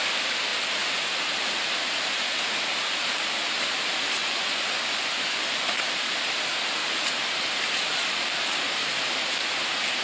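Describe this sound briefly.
Steady rushing of flowing water, like a river below the campsite, with a few sharp knocks.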